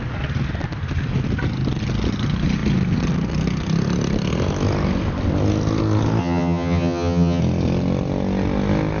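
A motor engine running nearby with a steady low hum; its pitch slides up and down in the second half.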